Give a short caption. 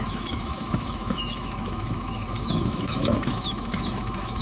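Small animals chirping rapidly and continuously from the shore.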